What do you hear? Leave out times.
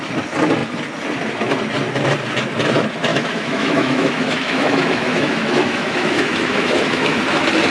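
4mm-scale model train, a tank locomotive pulling coaches, running along the layout's track.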